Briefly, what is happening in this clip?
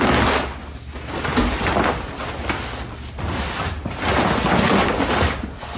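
Collapsible fabric-and-mesh pop-up pen being unfolded and pushed into shape: the fabric panels rustle and flap.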